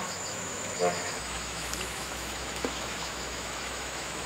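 Insects droning and chirping: a steady high buzz with a quick, repeated high chirp over it, and a brief low call about a second in.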